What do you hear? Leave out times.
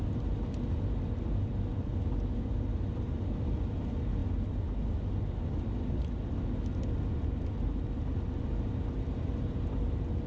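Steady road noise inside a moving vehicle at highway speed on a wet road: a low rumble of engine and tyres with a faint steady hum.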